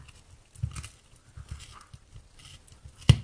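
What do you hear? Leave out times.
Terriers gnawing on long, hard chew bones: irregular clicks and dull knocks of teeth working the chew, coming in uneven runs.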